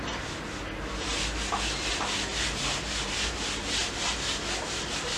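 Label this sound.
whiteboard eraser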